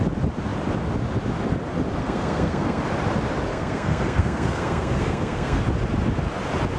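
Strong wind buffeting the microphone in gusts, over the steady rush of heavy surf breaking on a sandy beach after a storm.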